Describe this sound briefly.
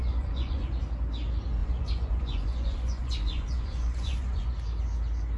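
Small songbirds chirping.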